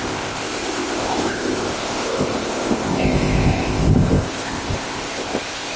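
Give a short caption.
Waterfall and mountain torrent rushing steadily over boulders, with wind buffeting the microphone now and then.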